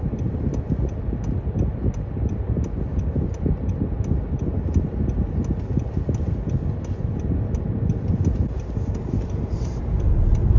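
Low rumble inside a car stopped in traffic, with a steady light ticking that stops about two-thirds of the way through. A louder rush of noise rises near the end.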